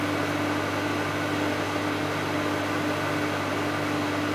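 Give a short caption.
Microwave oven running as it heats a dish of custard pudding: a steady, unchanging hum with a constant tone over an even hiss.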